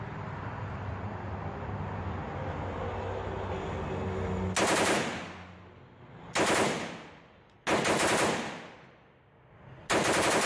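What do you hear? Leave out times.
A 7.62x39 AR-15 rifle firing quick strings of shots.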